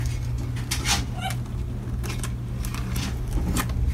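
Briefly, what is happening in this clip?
Irregular scratches and sharp clicks of a Savannah monitor's claws scrabbling against a plastic tub's side, over a steady low hum.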